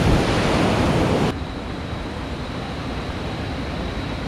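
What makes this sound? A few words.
waves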